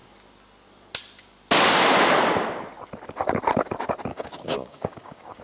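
A single loud gunshot that echoes away over about a second, preceded by a sharp click. It is followed by irregular light rustling and crackling.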